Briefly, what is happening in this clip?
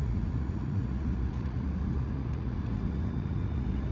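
Steady low rumble of a passenger aircraft's cabin noise during the descent to land.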